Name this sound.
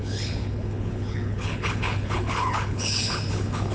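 monkey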